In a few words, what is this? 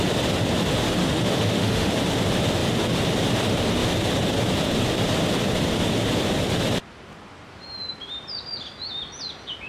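waterfall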